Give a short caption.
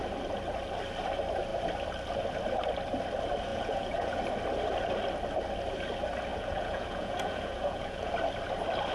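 Swimming-pool water heard underwater: a dense, muffled rushing and bubbling from swimmers kicking overhead.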